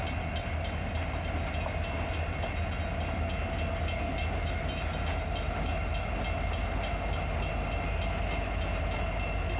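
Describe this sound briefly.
Union Pacific diesel-electric freight locomotives running as they move past, with a steady low engine drone and the noise of wheels on the rails.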